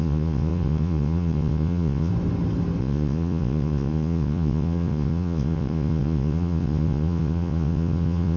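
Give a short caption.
Boeing 767-300's turbofan engines at climb power after takeoff, heard inside the cabin by the wing as a steady drone with a constant low hum.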